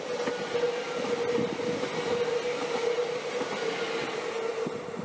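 A train passing on the line, its wheels running over the track with a steady tone held underneath; the sound dies away right at the end.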